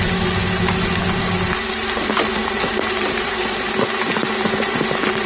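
Steady rain falling, a constant hiss with scattered drops ticking and a few sharper drips. A low hum underneath cuts off about two seconds in.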